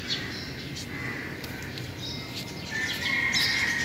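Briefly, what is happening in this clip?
Birds chirping faintly.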